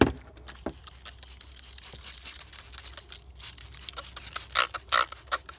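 Trigger spray bottle squirting water in repeated short bursts, wetting the inside of a felted-wool evaporative cooler to keep it cooling; the squirts come quicker and louder in the last couple of seconds. A single knock just after the start is the loudest sound.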